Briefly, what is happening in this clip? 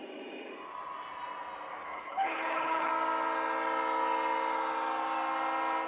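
Horns of O-scale model diesel locomotives sounding long chords of several notes.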